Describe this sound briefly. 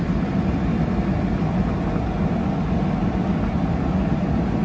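Steady low rumble of a covered pot heating over a lit gas stove burner, the flame running under the pot without a break.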